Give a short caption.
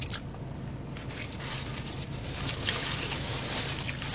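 Close-up chewing and mouth sounds of someone eating a loaded sub sandwich, with scattered crunches and crackles of handling, over a steady low hum.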